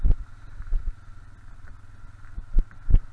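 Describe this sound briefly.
Red Honda ATV running at low speed over a gravel track, a steady engine rumble with a steady whine above it. Several sharp knocks at scattered moments as the machine jolts over bumps.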